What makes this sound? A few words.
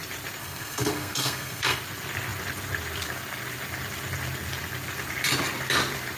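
ladle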